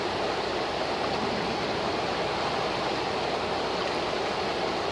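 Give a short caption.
Shallow river rushing over rocks in riffles: a steady, even rush of water.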